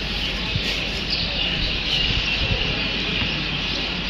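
Outdoor ambience: small birds chirping faintly over a steady background hush.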